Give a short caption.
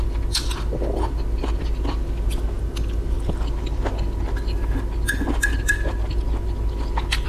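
Close-miked chewing and biting of beef and broccoli with crunchy vegetables: wet mouth sounds and many small sharp clicks and crunches, with occasional taps of a fork on the plate.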